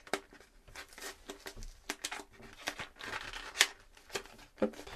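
A small cardboard toy box being handled and opened by hand: cardboard rustling and tearing with scattered sharp clicks and crackles, the loudest a little before four seconds in.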